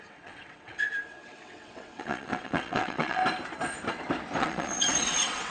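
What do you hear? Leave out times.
A 1928 Canadian Car & Foundry streetcar rolling past close by, its steel wheels clattering rapidly over the rails.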